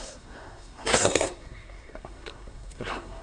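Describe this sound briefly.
Close-miked eating sounds: fingers working soft food on the plate and in the curry bowl, with small clicks. Short, sharp breathy noises from the eater come through.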